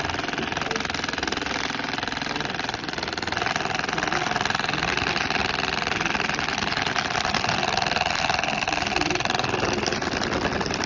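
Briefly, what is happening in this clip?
Handheld percussive massage gun running with a steady motor hum as its head presses into a cat's neck and shoulders.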